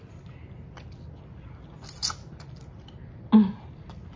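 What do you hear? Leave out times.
Close-up mouth sounds of someone eating noodles.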